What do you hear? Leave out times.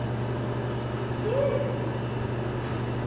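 A steady, unchanging low hum, with a few brief faint squeaks and a small bump or two over it.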